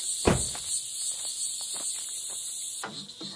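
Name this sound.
insects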